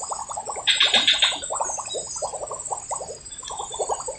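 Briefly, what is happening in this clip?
Fishing reel being cranked as a lure is worked back across a swampy channel, giving an uneven run of soft ticks.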